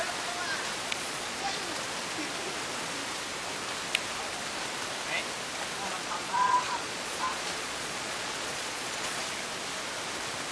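A steady rush of water, with faint voices behind it and one short, louder call about six seconds in.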